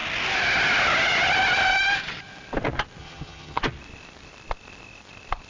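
Car tyres screeching as a vehicle brakes hard to a sudden stop, the squeal ending abruptly about one and a half seconds in. A few sharp clicks and knocks follow, over a steady high chirp of crickets.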